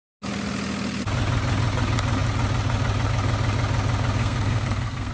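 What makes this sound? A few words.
tractor engine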